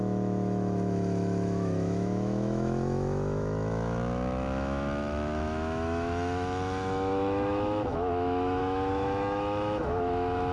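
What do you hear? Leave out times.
2016 Yamaha R1M's crossplane inline-four engine and exhaust under acceleration.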